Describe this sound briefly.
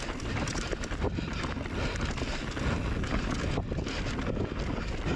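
Mountain bike descending fast on a dry dirt trail: wind rushing over the camera microphone and tyre noise, with frequent knocks and rattles from the bike over bumps.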